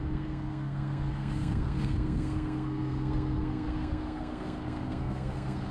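A motorboat engine running with a steady drone, over a low wind rumble on the microphone.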